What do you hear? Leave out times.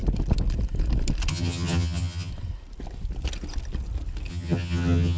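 Mountain bike riding downhill over a rough dirt trail. Tyres rumble over the ground, and the chain and frame keep up a clattering rattle with sharp knocks over bumps, while wind buffets the microphone.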